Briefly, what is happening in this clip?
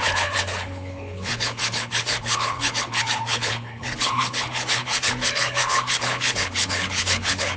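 Coarse emery paper scratching in quick back-and-forth hand strokes over a white needlefish-lure blank, shaping it. A dense, continuous rasp with a few short pauses.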